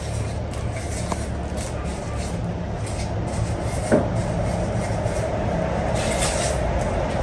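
A steady low rumble throughout, with a single brief knock about four seconds in as a plate is set down on a wooden table.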